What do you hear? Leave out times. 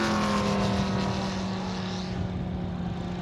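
Engine of a giant-scale radio-controlled model aircraft in flight.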